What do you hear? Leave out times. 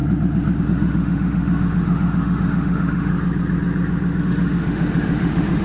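Ford SVT Lightning pickup's supercharged 5.4-litre V8 idling steadily, with an even, lumpy pulse.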